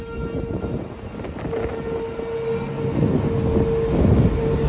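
Rumbling road and wind noise inside a moving vehicle driving through a storm, with a steady droning tone that keeps cutting in and out. The rumble grows louder toward the end, peaking about four seconds in.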